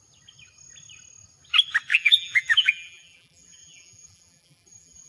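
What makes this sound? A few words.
bulbul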